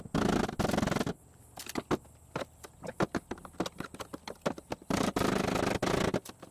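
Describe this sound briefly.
Hand-tool work on a truck door: scraping and clicking.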